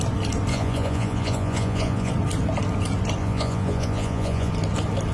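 Milk being poured from a carton into a hot pot of grated carrot cooked in ghee, with irregular crackling and ticking throughout, over a steady low hum.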